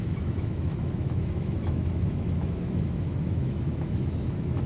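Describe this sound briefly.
Steady low rumble of an airliner cabin: jet engine and airflow noise heard from a passenger seat.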